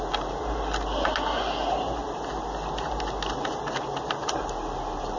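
Scattered light clicks and taps from handling the underside of a laptop's plastic and metal case, with a sharp double click about a second in.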